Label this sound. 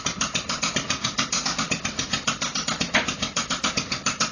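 hot-bulb engine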